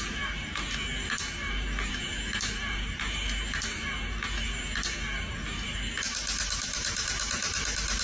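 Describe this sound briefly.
Battery-powered crawling soldier toy's gear mechanism clicking.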